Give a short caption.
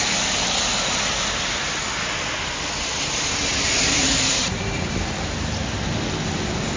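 Traffic on a rain-wet street.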